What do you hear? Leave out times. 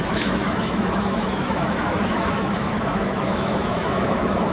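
Steady low background rumble of distant road traffic, with a few faint, brief high chirps and clicks.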